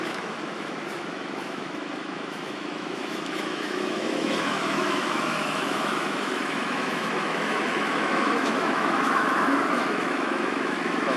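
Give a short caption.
Steady outdoor background noise of vehicle traffic, with faint voices.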